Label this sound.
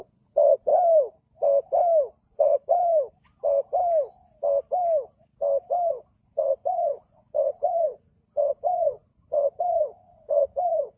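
dove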